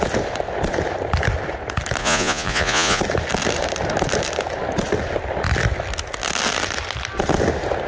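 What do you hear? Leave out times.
Fireworks going off nearby.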